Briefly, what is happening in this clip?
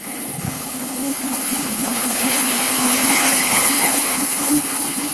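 Small electric dirt bike's motor whining steadily, its battery running low.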